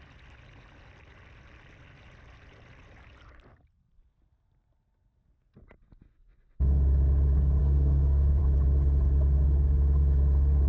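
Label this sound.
outboard motor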